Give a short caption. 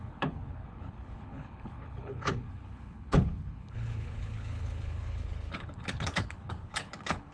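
Hand tools working on a car's front suspension bolts: scattered metallic clicks and clanks from a ratchet and wrench.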